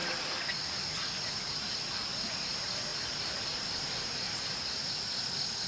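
Steady, high-pitched insect chorus with an even, unbroken drone over faint outdoor ambience.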